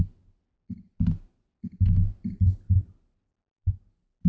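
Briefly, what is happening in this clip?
Computer keyboard keystrokes and mouse clicks from working in Blender.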